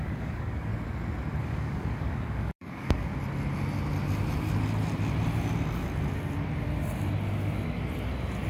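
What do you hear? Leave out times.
Steady road traffic from the nearby streets and overpass, a continuous low rumble of passing cars.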